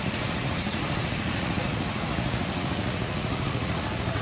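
Steady low hum of a running motor, with one short, high, falling chirp about a second in.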